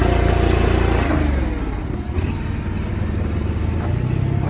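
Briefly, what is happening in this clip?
Engine of an inline bale wrapper running steadily.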